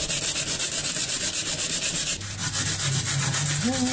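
A dried, hardened tofu blade being rubbed fast back and forth on fine sandpaper to sharpen its edge: a rapid run of rasping strokes, about nine a second, with a short pause about halfway through before the strokes resume.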